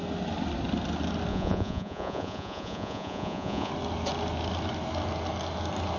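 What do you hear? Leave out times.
Case TV450 compact track loader's diesel engine running steadily under load as the machine pushes and grades dirt, its pitch shifting a little now and then.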